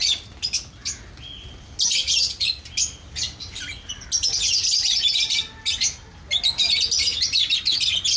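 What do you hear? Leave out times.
A flock of caged lovebirds chattering: rapid, shrill, high chirps in bursts.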